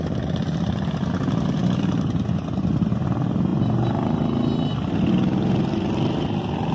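Several cruiser motorcycles' engines running loudly together as the group pulls away one after another, a dense, continuous rumble.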